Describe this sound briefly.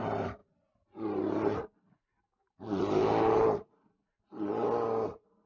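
A bear calling over and over.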